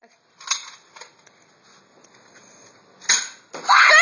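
Plastic clicks from a toy blaster being handled, with a sharp snap about three seconds in, then a loud, high-pitched wavering cry near the end.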